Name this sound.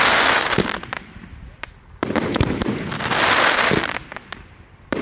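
fireworks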